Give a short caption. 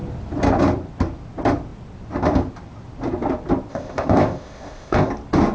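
HP Pavilion p7-1001 desktop's side cover being fitted back onto the case: an irregular string of knocks, clunks and scrapes as the panel is slid and pushed into place.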